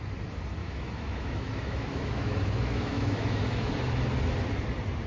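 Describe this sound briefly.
Steady low background rumble.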